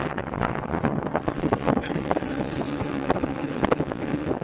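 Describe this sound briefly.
Wind buffeting the microphone of a camera on a velomobile moving at about 36 km/h in strong wind, with many sharp clicks and rattles.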